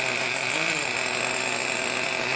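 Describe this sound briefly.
Small two-stroke glow-fuel (nitro) engine of a radio-controlled buggy running steadily.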